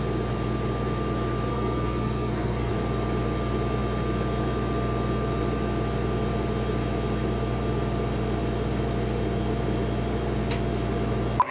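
Steady hum of the International Space Station's cabin ventilation fans and equipment: a constant drone with a few faint, unchanging tones in it. It cuts off suddenly just before the end.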